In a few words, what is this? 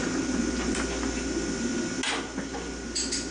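alligator clamp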